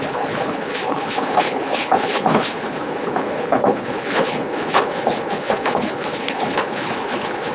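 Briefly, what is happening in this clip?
Phillips screwdriver turning the pull-strap screws into the liftgate's plastic trim: fine, rapid ticking and scraping as the screws turn, with a few sharper clicks and knocks from the tool and panel.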